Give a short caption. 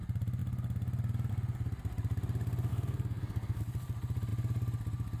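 ATV (quad) engine running as the quad is ridden over gravel.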